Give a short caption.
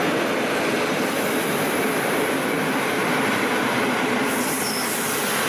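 PKP Intercity EU160 electric locomotive hauling TLK passenger coaches along the platform, with a loud, steady rush and rumble of wheels on rail.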